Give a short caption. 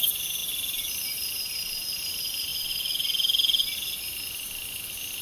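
Chorus of night-calling animals.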